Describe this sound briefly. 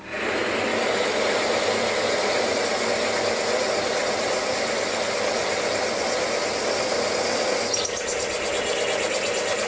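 Milling machine spindle running with a 9/16-inch four-flute end mill in a drill chuck, plunge-drilling a cast plate under hand feed.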